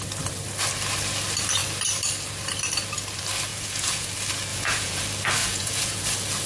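Rice stir-frying with kailan and egg in a hot nonstick pan: a steady sizzle, with a metal spoon clicking and scraping against the pan several times.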